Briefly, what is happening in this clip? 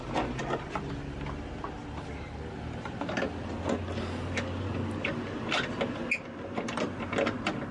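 Irregular sharp plastic clicks and knocks as the plastic interior trim panel of a hatchback's rear liftgate is pried and pulled off its retaining clips.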